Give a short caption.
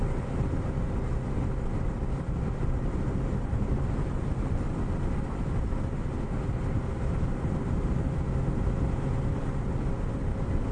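1978 Kawasaki KZ1000's air-cooled inline-four running at a steady cruise, holding one even pitch, under a constant rush of wind and road noise.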